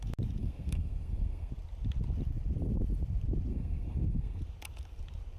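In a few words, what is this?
wind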